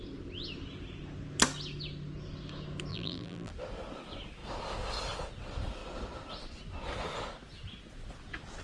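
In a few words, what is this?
bow shot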